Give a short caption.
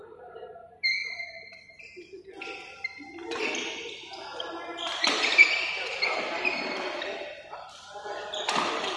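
Badminton rally: sharp, scattered hits of rackets on a shuttlecock and players' footsteps on the court floor, with people's voices throughout.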